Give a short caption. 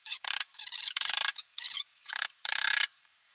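DeWalt cordless drill boring small holes into drywall for wall anchors, in a series of short bursts.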